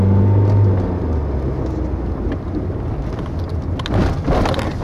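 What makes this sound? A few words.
car engine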